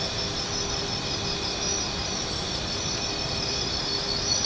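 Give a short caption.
Crickets chirping in a high, fast, evenly pulsing trill.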